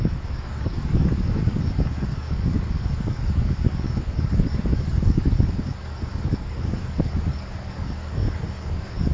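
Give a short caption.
Wind gusting on the microphone.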